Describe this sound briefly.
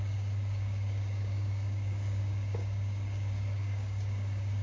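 A steady low hum, with a few faint clicks and rustles as sneakers and tissue paper are handled.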